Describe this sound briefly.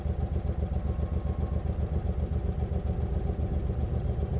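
Suzuki Intruder 1400 motorcycle's V-twin engine running steadily at low speed.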